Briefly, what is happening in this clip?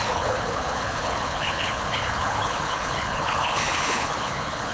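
Eurasian beaver chewing waterside plants: faint crunching clicks in short clusters.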